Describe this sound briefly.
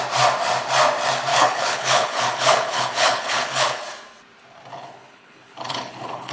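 BT&C Hardware Store Saw, a small handsaw with deep gullets, ripping a board clamped upright in a vise with steady back-and-forth strokes.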